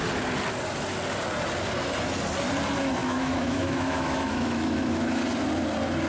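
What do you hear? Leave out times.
A pack of four-cylinder mini stock dirt-track race trucks running flat out in a heat. Their engines make a continuous loud drone.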